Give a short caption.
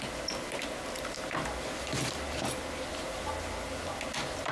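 Scattered light clicks and taps of a small screwdriver working the screws out of an LCD panel's interface circuit board and metal frame, at an irregular pace.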